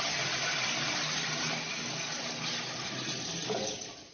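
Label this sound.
pouring milk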